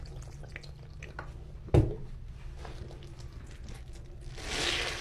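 Soapy scrub sponge and dish-soap foam in a sink, giving small wet crackles and squelches over a low steady hum. There is a single sharp knock about two seconds in, and a louder hissing squish near the end as the sponge is handled.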